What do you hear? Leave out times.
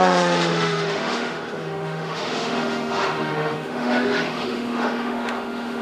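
Propeller-driven Extra aerobatic display plane flying past.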